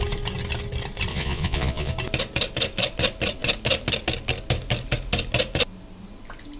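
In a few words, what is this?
whisk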